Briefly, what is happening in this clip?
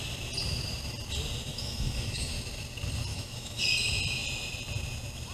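Basketball gym ambience.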